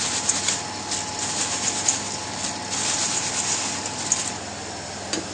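Fried chips being tossed in a paper-towel-lined stainless steel colander and patted dry, the paper towel rustling and crinkling in uneven bursts. The rustling stops about four seconds in, leaving a steady background hum.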